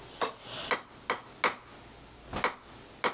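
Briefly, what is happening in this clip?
Toy hammer tapping on a wooden cabinet.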